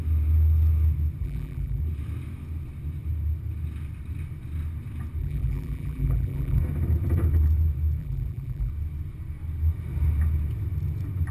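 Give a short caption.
Off-road vehicle engine running at low speed, an uneven, muffled low rumble that swells and eases as it crawls over rutted mud, with a few light knocks.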